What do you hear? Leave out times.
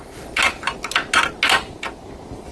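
Irregular small clicks, taps and rattles of hands handling small metal and plastic hardware: screws, a screwdriver and the display mount during assembly, with a few sharper knocks among them.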